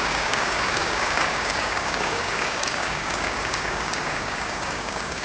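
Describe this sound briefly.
Audience applauding, a steady wash of many clapping hands that slowly fades.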